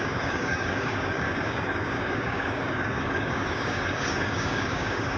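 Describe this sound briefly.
Boat engine running steadily: an unbroken drone with a continuous hiss over it and a thin steady whine.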